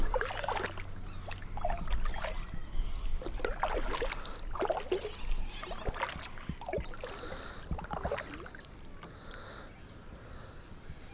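Kayak paddle strokes: the blades dip and pull through calm water with splashes and drips every second or so. The strokes grow quieter in the last few seconds.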